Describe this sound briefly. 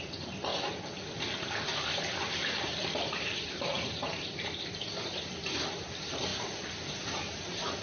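Meat sizzling as it fries in large pans, a steady hissing spatter, with frequent sharp clacks of a metal utensil against the pans.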